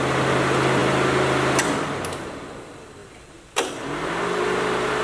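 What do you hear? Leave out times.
Electric radiator cooling fans of a 1999 Subaru Forester running with the ignition on and the engine off.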